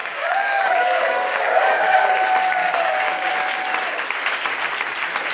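Audience applauding a live band, with several long whooping cheers over the clapping for the first few seconds.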